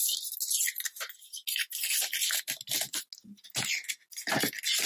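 Polymer £5 banknotes and paper cash envelopes rustling and crinkling as the notes are handled and slid into an envelope in a ring binder. The sound comes in short, scratchy strokes, a few louder ones near the end.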